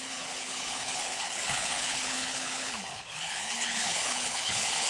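Small electric motors of remote-control toy bumper cars whining as they drive, the pitch dipping and rising a few times as they speed up and slow down.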